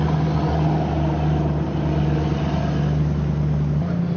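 Engine of the Q Boat stunt jet boat running at low speed in the water, a steady low drone. About four seconds in, the note steps up slightly in pitch.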